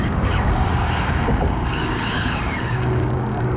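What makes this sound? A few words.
road traffic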